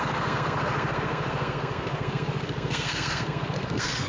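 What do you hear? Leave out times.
Piaggio Vespa GTS 300 Super's single-cylinder four-stroke engine idling steadily, with an even low pulse.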